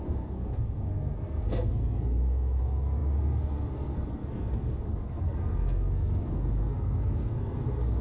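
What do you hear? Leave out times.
Articulated HGV's diesel engine and road noise while driving: a deep, steady rumble that swells and eases several times, with a few faint clicks.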